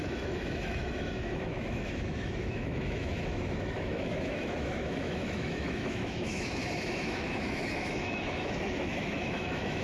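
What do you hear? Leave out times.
Cars of a Norfolk Southern mixed freight train rolling past close by: a steady, loud rumble of steel wheels on rail.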